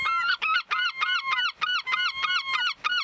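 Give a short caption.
Gulls calling.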